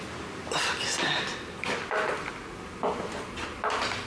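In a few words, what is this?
movement noise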